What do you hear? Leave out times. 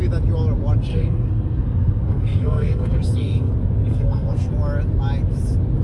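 Steady low drone of a Volkswagen car driving along the road, heard from inside the cabin: engine and tyre noise that holds even throughout.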